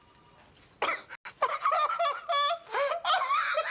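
Several people laughing together in deliberately forced, exaggerated laughter, starting about a second in after a brief lull.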